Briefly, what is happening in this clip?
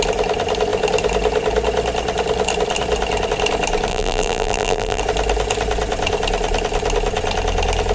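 Model live-steam engine running steadily at speed.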